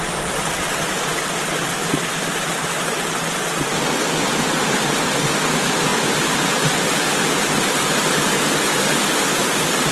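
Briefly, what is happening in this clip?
Small waterfall on a rocky mountain burn.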